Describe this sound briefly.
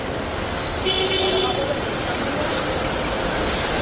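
Busy street traffic noise among queued auto-rickshaws.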